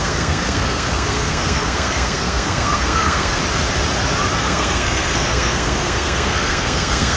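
Steady outdoor wind and surf noise, with a couple of faint bird calls about three seconds in.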